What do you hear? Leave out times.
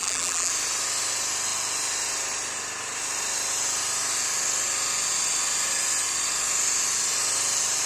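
Electric motor driving a polishing wheel on an extended shaft, a knife held against the spinning wheel: a steady motor hum under a continuous hissing rub as the knife is polished.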